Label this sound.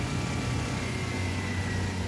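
motorcycle engine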